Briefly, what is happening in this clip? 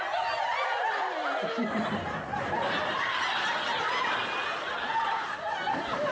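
People laughing.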